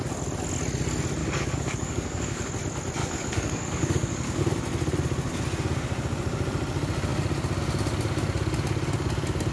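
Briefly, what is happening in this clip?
Steady low drone of vehicle engines on the road close behind a loaded sugarcane truck.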